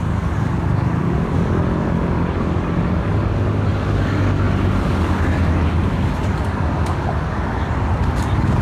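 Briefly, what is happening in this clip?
Airbus A320neo's CFM LEAP-1A turbofan engines heard high overhead: a steady low jet roar that slowly grows louder.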